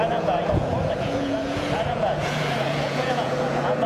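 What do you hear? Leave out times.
A pack of Mazda Roadster race cars passing under load, several engine notes overlapping and rising and falling as the cars go by.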